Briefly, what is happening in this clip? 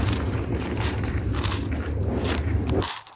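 Crisp panipuri shells crunching and being chewed, in many quick faint crunches: sparse for a while.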